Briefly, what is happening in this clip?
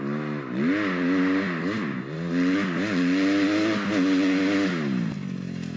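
Kawasaki KX250F four-stroke single-cylinder dirt bike engine through an FMF Megabomb exhaust, revving hard.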